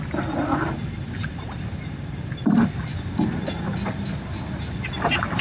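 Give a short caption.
Wooden paddle knocking against the side of a small wooden boat as it is paddled through marsh water, four sharp knocks with a brief splash between.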